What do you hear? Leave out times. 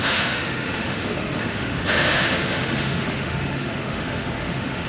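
Steady low hum of factory machinery, with a few short noisy bursts as a welded steel wire mesh panel is handled and laid onto the table of a mesh bending machine.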